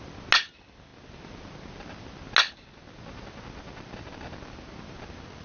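Two sharp single cracks about two seconds apart: .22 LR shots from a Ruger 10/22 semi-automatic rifle, heard from downrange near the can targets.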